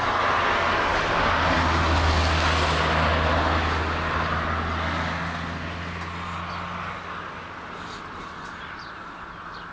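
A motor vehicle passing: a steady engine hum and road noise, loudest about one and a half seconds in, then slowly fading away.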